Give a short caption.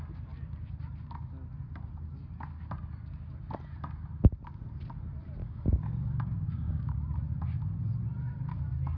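Players talking indistinctly on an outdoor handball court over a steady low rumble, with sharp smacks of a rubber handball.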